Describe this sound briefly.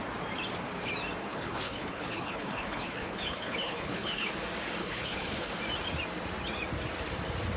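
A flock of American robins calling, many short chirps scattered throughout over a steady background hiss.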